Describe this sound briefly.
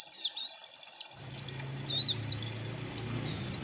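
A group of kolibri ninja sunbirds singing together: rapid, high-pitched chirps and trills, often overlapping.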